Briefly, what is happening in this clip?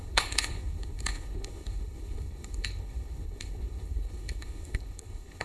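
Wood campfire crackling: sharp, irregular pops and snaps, a few of them louder, over a steady low rumble.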